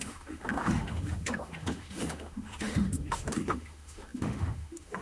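Water lapping and splashing against the hull of a small fishing boat, with irregular knocks and a steady low wind rumble on the microphone.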